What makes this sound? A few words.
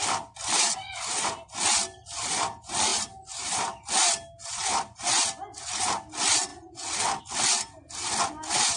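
crosscut saw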